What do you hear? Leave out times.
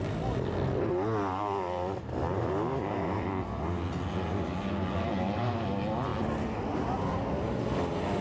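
Sidecar motocross outfits racing, their engines revving up and down over and over as they pass and accelerate out of corners.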